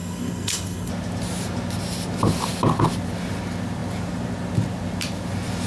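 Clear acrylic stamp block lifted off the card and set down on the craft table: a sharp click about half a second in, a quick cluster of hard knocks around two and a half seconds in, and another click near the end, over a faint steady low hum.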